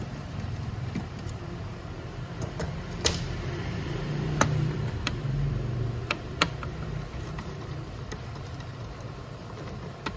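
Scattered light clicks and taps as the black plastic fuser unit is handled and the screws holding its side cover are taken out with a screwdriver, over a steady low hum.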